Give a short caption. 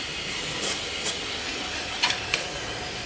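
Aerosol can of carburetor cleaner spraying in a steady hiss onto the rear axle differential and skid plate, washing off spilled gear oil.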